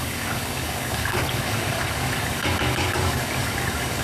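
Ribbon pakoda deep-frying in hot oil in a metal kadai, a steady bubbling hiss. A steel slotted spoon clinks against the pan once about a second in, then four or five quick times around three seconds in.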